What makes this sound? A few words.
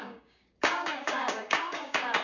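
hand clapping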